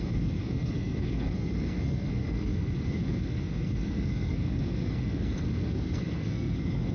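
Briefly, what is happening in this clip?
Steady cabin noise of a Boeing 737-800 in flight: the low rumble of its CFM56 engines and the airflow, with a faint steady high tone above it.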